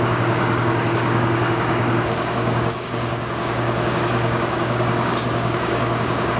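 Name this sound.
motor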